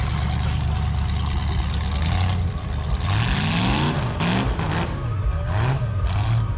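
Demolition derby car engine revving as the car drives through the mud pit, rising in pitch about three seconds in, then surging up and down.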